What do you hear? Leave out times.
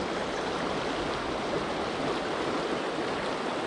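Mountain river water rushing steadily over shallow rocky riffles.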